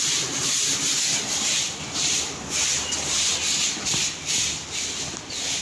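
Rhythmic scuffing and rubbing about twice a second from someone walking while holding the recording phone: footsteps mixed with the phone rubbing against a hand or clothing.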